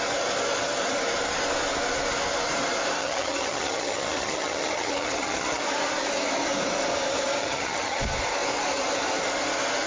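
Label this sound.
hair dryer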